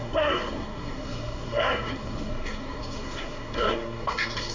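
Hot oil sizzling steadily in a pan of frying potato pieces, with a dog barking about three times, roughly a second and a half apart.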